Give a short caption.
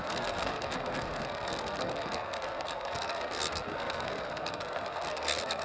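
Steady wind rush and tyre-on-asphalt noise from a road bike riding at race speed, picked up by a bike-mounted camera's microphone, with scattered light clicks and rattles.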